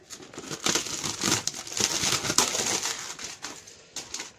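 Plastic shrink wrap crinkling and crackling as it is torn and peeled off a board game box, starting about half a second in.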